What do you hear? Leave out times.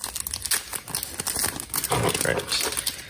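Foil wrapper of a hockey card pack being torn open and crinkled by hand.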